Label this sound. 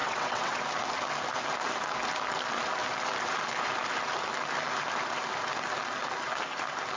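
applause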